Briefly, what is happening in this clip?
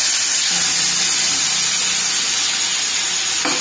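Chopped onions sizzling as they fry in hot refined oil in a kadhai, a steady hiss that slowly dies down.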